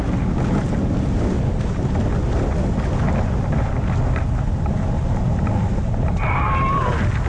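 Wind buffeting the microphone and water rushing and splashing past the hulls of a Hobie Cat catamaran sailing fast, steady and loud. A short wavering high tone sounds about six and a half seconds in.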